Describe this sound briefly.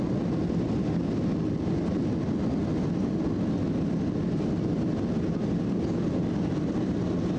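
Steady, loud roar in the cabin of a Boeing 767-300ER as it decelerates along the runway after landing, with ground spoilers raised. The sound stays even throughout.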